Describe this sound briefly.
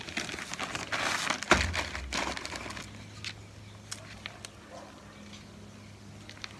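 Small gravel being taken from a bag and scattered over potting soil: three bursts of bag rustling and stones rattling.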